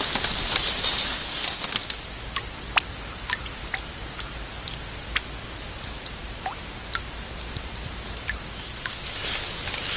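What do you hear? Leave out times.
Steady summer rain shower pattering down, with many sharp drops ticking and splashing into water.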